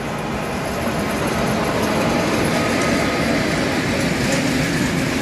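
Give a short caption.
Škoda-built 'Plehács' electric locomotives hauling freight trains, their running noise growing steadily louder as each train approaches.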